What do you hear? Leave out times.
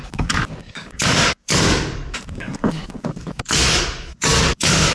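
A series of about ten heavy, irregularly spaced thuds and knocks on wood, some coming in quick pairs.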